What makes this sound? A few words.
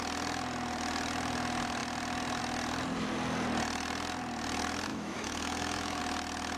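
gas engine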